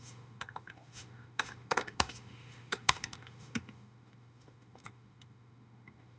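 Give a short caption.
Typing on a computer keyboard.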